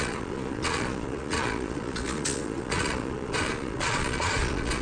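A spoon stirring and scraping against the bottom of a pot holding sugar, corn syrup, cream and still-unmelted butter: a series of short scrapes at irregular intervals, about one or two a second.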